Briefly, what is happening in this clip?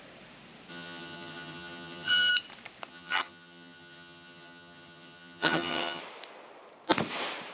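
A shot-timer beep.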